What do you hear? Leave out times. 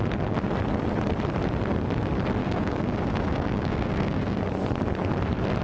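DJI Phantom 2 quadcopter's motors and propellers buzzing steadily as it flies, picked up by the GoPro mounted on it, with wind rushing over the microphone.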